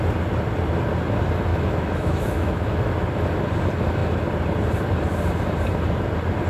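Steady low rumble with a faint hiss above it, heard inside a car's cabin.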